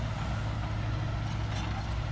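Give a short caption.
Small crawler bulldozer's diesel engine running steadily under work.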